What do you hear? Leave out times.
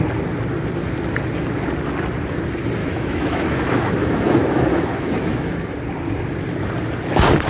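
Wind buffeting the microphone over lapping sea water, with a steady low hum underneath.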